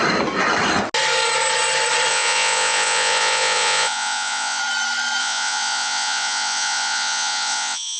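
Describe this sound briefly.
Hand plane shaving a wooden table leg.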